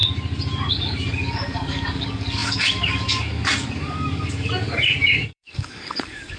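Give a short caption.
Birds chirping over a steady low hum.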